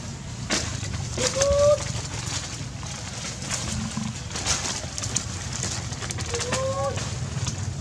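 A short cooing call twice, about five seconds apart, each a steady pitch held for about half a second and lifting at the end, over a low steady rumble and scattered light clicks and taps.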